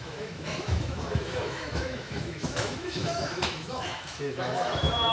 London Borough of Islington, Greater London, Vereinigtes Königreich - The MMA Clinic, St. Alban's Place 29-30 - Combat training
The MMA Clinic, St. Alban's Place 29-30 - Combat training. Several men grappling on the ground, gasping, trainer's commands, then a break and goodbyes.
[Hi-MD-recorder Sony MZ-NH900 with external microphone Beyerdynamic MCE 82]